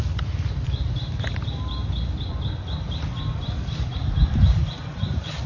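A high chirp repeating steadily, about four times a second, over a low rumble. Grass rustles near the start, and a few soft thumps and rustles come from about four and a half seconds in as someone moves through the grass.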